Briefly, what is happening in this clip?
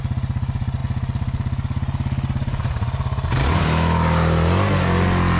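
Enduro dirt bike engine idling steadily.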